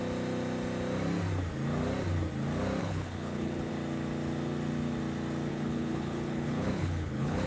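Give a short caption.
Freshly overhauled Chrysler 318 V8 marine engine running, blipped up and back down several times.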